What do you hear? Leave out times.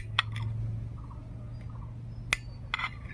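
Knife blade clinking sharply against a ceramic plate several times while slicing through a block of homemade paneer, with a bird calling over and over in the background.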